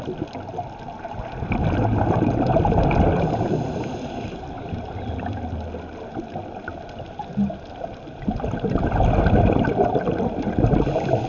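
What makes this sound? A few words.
underwater water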